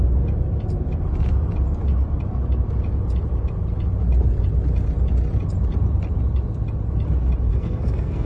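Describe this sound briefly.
Semi truck running on tire chains over a snowy road, heard from inside the cab: a steady low engine and road rumble with faint rapid ticking throughout.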